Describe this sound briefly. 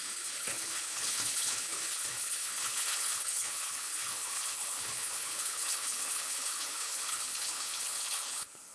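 Sliced onions sizzling in hot oil in a stainless steel pot, being sautéed toward golden, while a steel spoon stirs them and scrapes and clinks against the pot now and then.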